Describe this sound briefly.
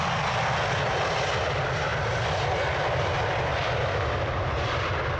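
Jet roar from an Airbus A330-800neo's Rolls-Royce Trent 7000 turbofans at takeoff power as the airliner rolls down the runway and lifts off.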